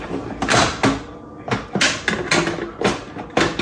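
The lid of a Gourmia electric pressure cooker being twisted and pushed onto its base, giving a string of plastic-and-metal clacks, knocks and creaks, the loudest about a second in and another about two seconds in. The lid is hard to seat and does not lock on easily.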